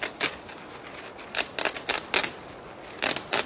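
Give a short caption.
Hammer tapping nails into the log wall to fasten a tarp: runs of quick, sharp taps, several to a run, with short pauses between the runs.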